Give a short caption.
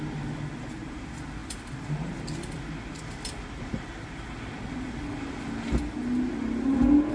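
Steady low vehicle hum heard inside a car cabin.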